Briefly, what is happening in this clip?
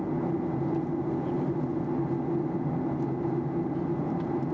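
Steady cabin drone of a Boeing 737-800's CFM56-7B turbofan engines heard from inside the cabin over the wing, a deep even rumble with a faint high steady whine on top.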